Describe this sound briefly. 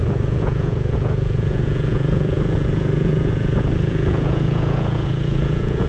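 Motor scooter engine running at a steady cruising speed, heard from the rider's seat over road and tyre noise, with a few faint knocks from bumps in the concrete road.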